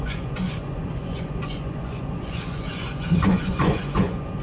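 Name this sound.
whisk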